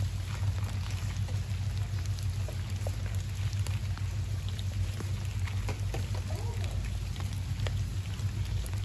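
Cats crunching dry kibble from plastic tubs: scattered small clicks over a steady low rumble, with a brief faint wavering call about six and a half seconds in.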